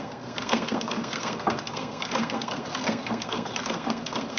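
Singer straight-stitch sewing machine running steadily with a zigzag attachment fitted, sewing a zigzag stitch: a rapid, even clatter of needle strokes.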